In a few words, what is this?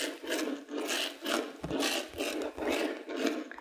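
herb mincer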